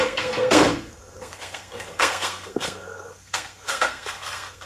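Several short clattering knocks and rattles of metal and tools being handled while a corrugated metal wall panel is fixed up, the loudest about a second in.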